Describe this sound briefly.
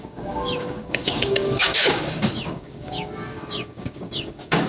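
Baby robin nestling peeping.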